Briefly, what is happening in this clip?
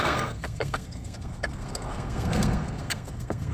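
A drill press drills into a steel bar clamped in a machine vise, its noise rising and falling as the bit cuts.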